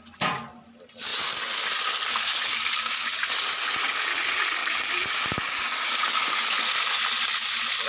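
Food tipped into hot oil with dried red chillies in a large iron wok: about a second in, the oil starts sizzling loudly and keeps up a steady, even hiss.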